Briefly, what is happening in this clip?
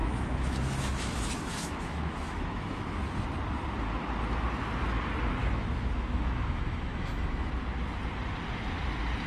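Street traffic: a steady rumble of passing cars.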